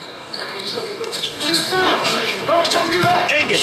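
Basketball sneakers squeaking on a hardwood court during live play, with the hall's background sound. Quiet at first, the squeaks grow busier from about two seconds in as the players move for the rebound.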